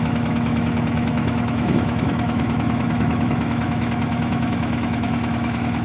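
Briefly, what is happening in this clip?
Hanta F1740C mini asphalt finisher's diesel engine running at a steady speed, heard close up from the operator's platform: an even, unchanging engine hum.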